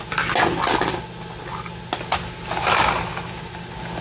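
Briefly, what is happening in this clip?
Hard plastic toy truck parts clicking and clattering as they are handled.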